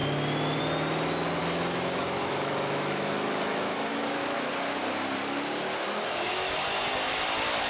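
Twin-turbocharged Ford 4.6-litre three-valve V8 at full throttle on a chassis dyno, its pitch climbing steadily through the pull toward about 7,200 rpm, with a high whine rising alongside it. This is a full-boost power run at about 31 psi.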